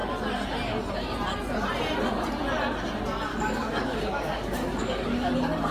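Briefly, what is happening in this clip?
Steady babble of many diners talking at once in a busy restaurant dining room, with no single voice standing out.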